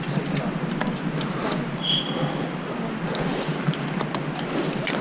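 Light scattered clicks and scrapes of a climber moving on rock: metal climbing gear (carabiners and quickdraws) knocking against the harness and rock, with one sharp click near the end.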